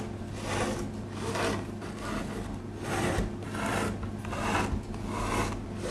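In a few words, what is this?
hand rubbing leather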